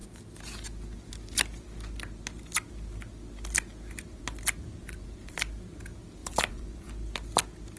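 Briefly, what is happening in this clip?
Glossy slime being pulled, folded and peeled from plastic tubs and a heart-shaped mould by hand, making many small sticky clicks and crackles with a few louder snaps.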